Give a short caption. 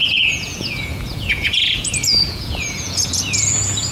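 Songbirds singing and chirping, with runs of quick repeated notes, slurred whistles and short trills overlapping throughout.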